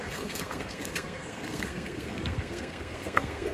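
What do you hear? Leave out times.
Footsteps wading and splashing through a shallow, stony river, over the sound of running water.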